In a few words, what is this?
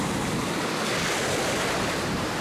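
sea waves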